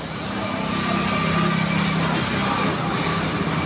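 A motor vehicle's engine running, getting louder about half a second in and then holding steady.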